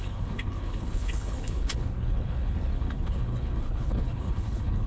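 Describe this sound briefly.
Car cabin noise while driving slowly in city traffic: a steady low rumble of engine and tyres.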